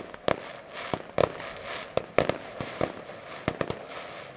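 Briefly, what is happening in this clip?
Aerial fireworks display.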